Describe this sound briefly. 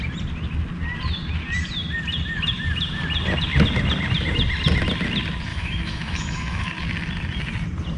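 A songbird singing two long bouts of quick, repeated chirping notes.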